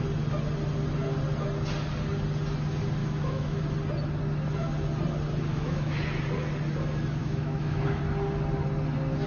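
LVD laser cutting machine running while it cuts sheet steel: a steady low hum with a short hiss every two to four seconds.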